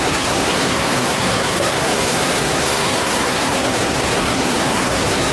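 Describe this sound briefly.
Steady, even outdoor hiss with no clear source, broken by a couple of faint clicks.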